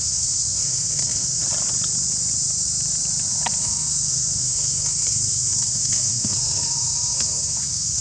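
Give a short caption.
Steady, high-pitched insect chorus droning without a break, with a low rumble underneath and a few faint clicks and rustles.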